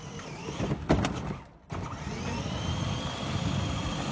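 Battery-powered GMC Denali kids' ride-on toy truck running on its electric drive motors. About a second in there are two sharp knocks as it goes down off the curb. After a brief break the motors come up to a steady high whine as it drives along the street.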